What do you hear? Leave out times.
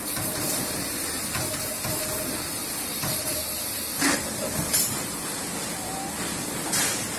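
Trumpf Trumatic 500 CNC punching press running: irregular sharp punch strikes over a steady hiss of the machine.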